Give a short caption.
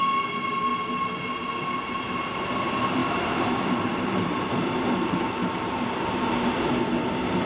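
DB class 147 electric locomotive pulling out with a double-deck train.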